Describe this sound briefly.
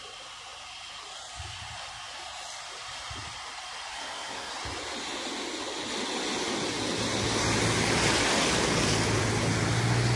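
A small SUV drives through floodwater on a road.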